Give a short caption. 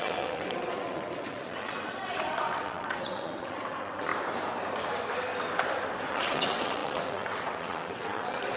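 Table tennis balls clicking and pinging off bats and tables at an irregular rapid pace, from several rallies at once, over a constant murmur of voices.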